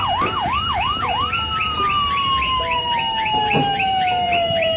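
Police siren wailing, sweeping up and down quickly about four times, then a single long tone that falls slowly as the siren winds down. Rapid short chirps repeat above it.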